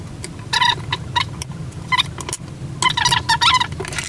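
Short squeaks and scrapes of a wooden ruler and a PVC pipe being handled on a desk, several times, over a low steady hum.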